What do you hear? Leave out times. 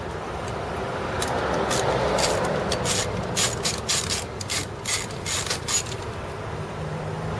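Socket ratchet clicking in quick runs as bolts on a motorcycle's alarm cover plate are loosened, with the pawl ratcheting on the back-strokes.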